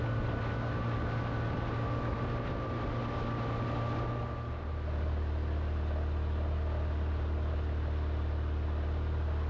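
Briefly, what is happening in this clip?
Yamaha outboard motor driving a small inflatable boat, running steadily.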